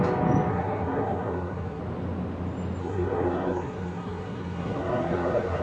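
Nathan K5LA five-chime air horn on a GP7 diesel locomotive sounding in separate blasts: one ending about half a second in, a short one near the middle, and a longer one starting near the end. A steady low rumble from the moving train runs underneath.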